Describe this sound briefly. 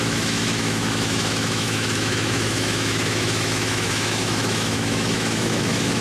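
Avro Lancaster's Rolls-Royce Merlin V-12 engines running loud and steady on a ground test run, propellers turning.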